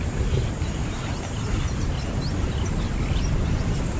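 Savanna bush ambience: a steady high-pitched insect drone with a few faint, short bird chirps over a low background rumble.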